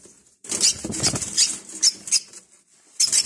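Young lovebird flapping its wings in a cage as a hand reaches in to catch it: two bursts of rapid fluttering, one of about two seconds starting half a second in and a shorter one near the end.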